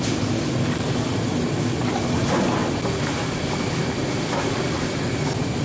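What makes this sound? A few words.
room noise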